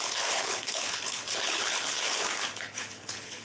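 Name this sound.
plastic bag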